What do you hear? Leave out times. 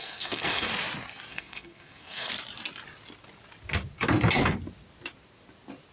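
A door being handled and opened.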